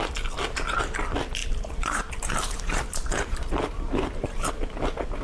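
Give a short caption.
Close-miked eating of raw marinated shrimp.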